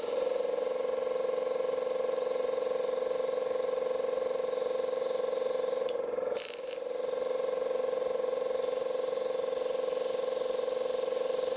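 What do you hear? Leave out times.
Airbrush hissing steadily as paint is sprayed, over the continuous hum of its compressor.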